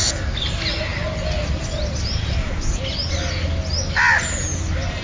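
A crow caws once, short and loud, a little past three and a half seconds in, over a background of small birds chirping.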